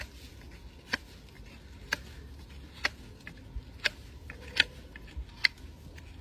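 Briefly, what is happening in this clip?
Farrier's hoof rasp filed in rhythmic strokes across a Shire horse's hind hoof.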